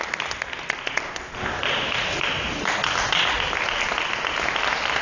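Audience applauding: a few scattered claps at first, building into fuller applause about one and a half seconds in.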